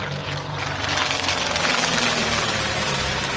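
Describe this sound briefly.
Two piston-engined propeller aircraft flying past low together.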